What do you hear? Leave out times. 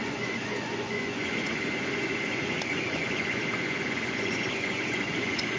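Delta Rostock 3D printer printing at a high speed setting: its stepper motors make a steady high whine over a rough whirr.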